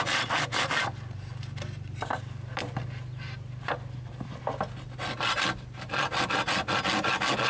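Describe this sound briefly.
Hand saw cutting wood in quick back-and-forth strokes. There are three long bouts of sawing, with short pauses between them.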